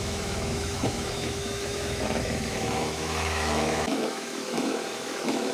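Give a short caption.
Handheld electric mixer running, its beaters churning thick fruitcake batter in a bowl.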